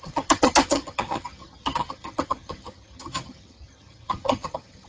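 Typing on a computer keyboard: faint, irregular keystrokes in quick runs with short pauses.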